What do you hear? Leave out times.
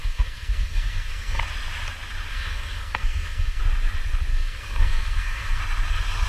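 Skis hissing and scraping over packed snow on a downhill run, with wind buffeting the action camera's microphone as a steady low rumble.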